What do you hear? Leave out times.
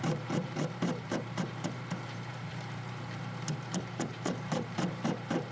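Metal lathe turning a rough cast-iron casting with a high-speed steel tool bit.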